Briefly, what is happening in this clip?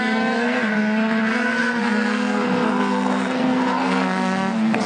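Formula Challenge single-seater race car engine at racing speed, its note climbing in pitch and falling back repeatedly as the driver accelerates, shifts and lifts for corners.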